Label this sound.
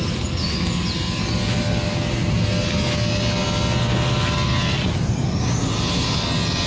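motor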